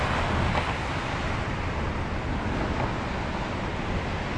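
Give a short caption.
Car driving, with steady road and engine noise. It eases off a little.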